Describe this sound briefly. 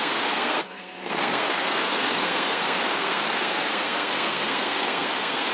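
Electric angle grinder's disc grinding hard river stone into a mortar bowl: a steady, harsh grinding hiss. Several times the disc briefly lifts off the stone and only the grinder motor's whine is heard.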